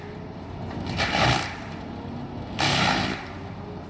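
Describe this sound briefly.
Denis Cimaf 150e forestry mulcher head on an excavator grinding down a standing pine trunk from the top.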